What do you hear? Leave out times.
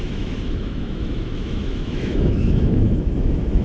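Airflow buffeting the camera microphone in flight under a tandem paraglider.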